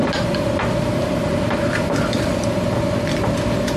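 Scattered faint clicks and ticks from a wetted rubber fuel line being worked and pushed by hand onto a small two-stroke carburetor's brass fuel inlet.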